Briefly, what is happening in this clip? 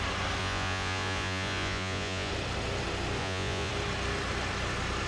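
Ford Explorer SUV engine idling: a steady low hum with an even hiss over it.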